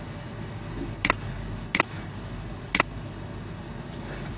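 Computer mouse buttons clicking: three sharp clicks spread over about two seconds, and one more right at the end.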